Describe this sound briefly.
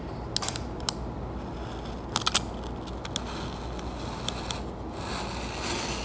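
Craft knife trimming the overhanging paper of a mounted print along the edge of a wooden panel: scattered sharp clicks and short scrapes as the blade cuts through the paper, over a faint steady hum.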